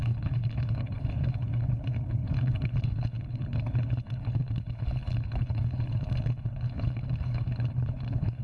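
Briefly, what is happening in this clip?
Mountain bike rolling fast over a dirt singletrack, heard through a handlebar-mounted camera: a steady, loud low rumble of tyres, frame rattle and wind on the microphone, with a couple of brief clicks.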